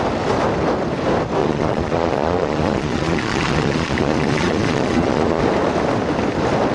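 Small vintage Fordson tractor engine running steadily as it pulls a plough through grass, mixed with wind buffeting the microphone.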